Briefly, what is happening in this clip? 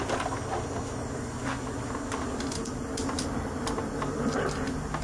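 Scattered clicks and light knocks from hands handling the metal cover of a VHS VCR, over a steady low hum.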